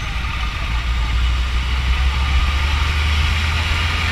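Heavy cargo truck driving past close by, its engine a steady low rumble, with road and tyre hiss growing toward the end as it draws nearest.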